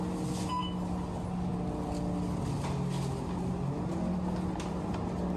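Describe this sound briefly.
Scania K230UB Euro V city bus's diesel engine heard from inside the cabin, running steadily under way with a constant drone.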